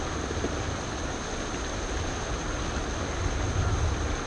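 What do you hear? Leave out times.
Steady outdoor background noise: an even hiss with a low rumble underneath and a faint steady high tone.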